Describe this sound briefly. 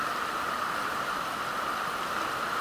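Rocky jungle stream rushing steadily over small rapids and a little waterfall.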